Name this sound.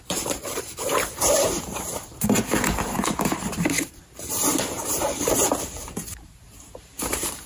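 bag packing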